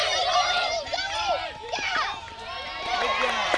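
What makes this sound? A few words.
softball bat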